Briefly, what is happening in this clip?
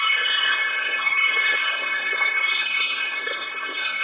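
Wind chimes.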